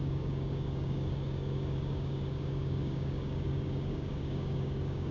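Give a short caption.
Helicopter in steady cruising flight: a constant engine and rotor drone with a steady low hum and a high whine over it.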